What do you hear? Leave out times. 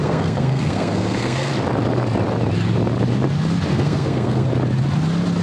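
Mega truck engine revving hard, its pitch climbing and dropping again and again as the truck is driven through dirt.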